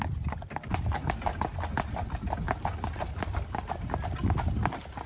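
Horseshoes striking a paved road as a horse pulls a jaunting car, a steady clip-clop of roughly three to four hoof strikes a second over a low steady rumble.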